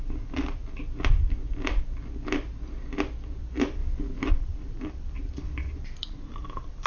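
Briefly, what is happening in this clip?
Close biting and crunchy chewing of a dry white lump of edible clay.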